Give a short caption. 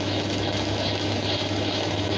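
Shielded metal arc (stick) welding: the electrode's arc running steadily while a straight-line bead is laid on a steel plate, over a steady low hum.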